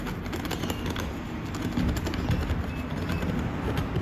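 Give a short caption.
Metal palette knife tapping and scraping oil paint onto a canvas: faint, irregular light taps and clicks, a few sharper ones standing out, over a low steady hum.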